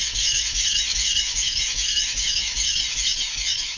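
Knife blade being rubbed along a sharpening stone, a steady scratchy scraping hiss.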